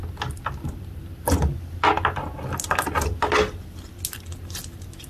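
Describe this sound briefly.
Stiff, clear green slime being squeezed and stretched by hand, giving quiet, scattered small clicks and pops.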